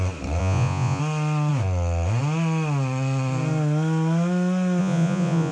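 Two-stroke gas chainsaw bucking a log: it revs up about half a second in, dips briefly near two seconds in, then runs high and steady through the cut before dropping off near the end.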